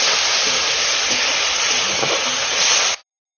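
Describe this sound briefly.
Spice and tomato masala in hot mustard oil sizzling and hissing with steam after a splash of water is added to the pan.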